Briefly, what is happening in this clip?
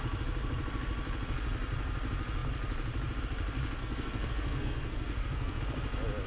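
Kawasaki KLX300's single-cylinder four-stroke engine running steadily while the bike rides along a dirt road.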